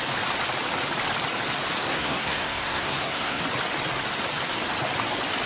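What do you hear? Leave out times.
Shakuransky waterfall pouring into its pool: a steady, even rush of falling water.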